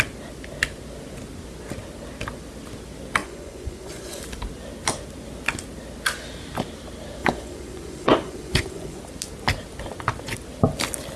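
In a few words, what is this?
slime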